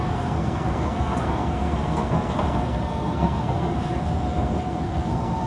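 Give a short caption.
Inside a Kawasaki C151 MRT train running at speed: steady rumble of the wheels on the rails under a constant electric motor whine.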